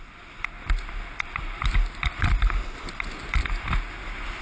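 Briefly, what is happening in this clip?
Snowboard sliding over groomed, chopped-up snow: a steady scraping hiss, with frequent sharp clicks and knocks as the board chatters over the ridges.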